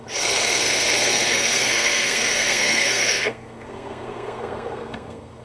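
A long draw on a DotMod Petri RTA vape tank: air hissing steadily through the atomiser with a thin high whistle for about three seconds, cut off sharply. It is followed by a softer, breathy exhale of vapour.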